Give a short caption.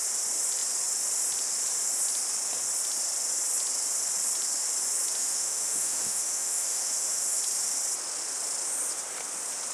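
A dense chorus of cicadas, a shrill continuous drone with a fine pulsing texture.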